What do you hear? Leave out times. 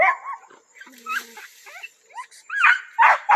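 Perdigueiro hunting dogs barking and yelping.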